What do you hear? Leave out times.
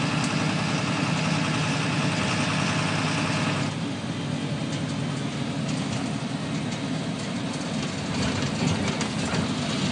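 Cabin noise inside a city public-transport vehicle.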